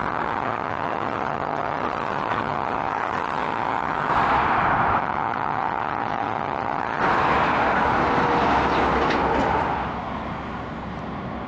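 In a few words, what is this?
traffic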